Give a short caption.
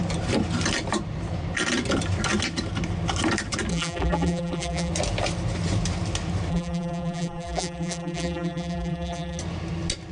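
A crow's beak and claws tapping and scraping on the windowsill and its fittings: irregular sharp clicks and knocks in small clusters.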